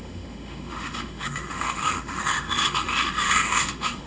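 Paintbrush strokes on a wooden birdhouse: a faint run of quick scratchy brushing that starts about a second in and stops suddenly at the end.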